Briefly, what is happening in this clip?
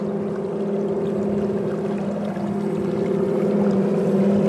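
Radio-controlled model lifeboat under way: a steady motor hum over the wash of water, growing louder as the boat comes closer.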